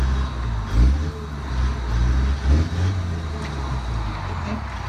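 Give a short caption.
Engine sound of a radio-controlled Bruder Land Rover Defender pick-up conversion as it manoeuvres a two-axle trailer into a parking spot.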